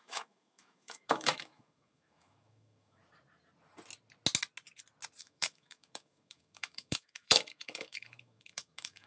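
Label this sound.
vape casing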